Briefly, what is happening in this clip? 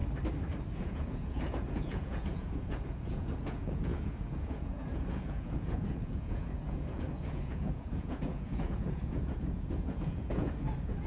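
Steady running rumble and rail clatter of a small park railroad's passenger coach, drawn by a steam locomotive, heard from on board.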